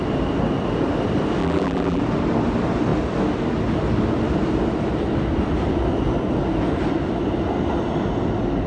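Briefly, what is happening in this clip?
New York City subway train running past a station platform.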